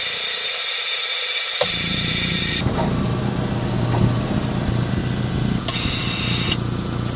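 Electric ceiling hoist motor humming steadily as it holds and lifts a fifth-wheel hitch over a pickup bed, after a brief high whir at the start, with short high whirring bursts near the end.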